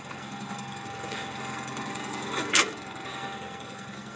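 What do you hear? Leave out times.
John Deere 318 garden tractor's Onan two-cylinder engine idling steadily after a cold start.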